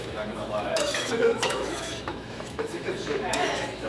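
Metal knife and fork clinking and scraping against a ceramic plate, with a few sharp clinks, the loudest about one and a half seconds in.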